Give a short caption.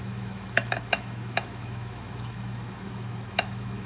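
Chopsticks clicking against the ceramic bowl and the glass sauce dish while eating ramen.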